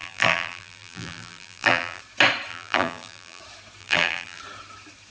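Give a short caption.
Knife cutting bell peppers into squares on a wooden chopping board.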